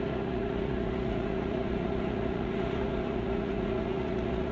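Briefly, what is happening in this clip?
Goggomobil's air-cooled two-stroke twin engine running at a steady cruising pitch, heard from inside the small car along with road noise.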